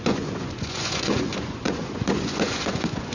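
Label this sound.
fireworks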